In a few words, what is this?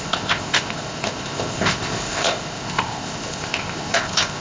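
cable plug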